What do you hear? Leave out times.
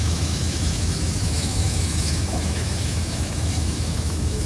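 Steady hissing noise.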